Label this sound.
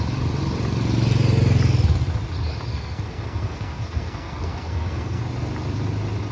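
motorbike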